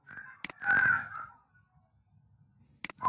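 A person's voice in two short stretches, with near silence between them, and a few sharp clicks: one about half a second in and two near the end.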